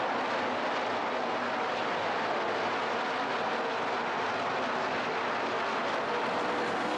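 A pack of NASCAR Craftsman Truck Series race trucks' V8 engines running at speed: a loud, steady drone.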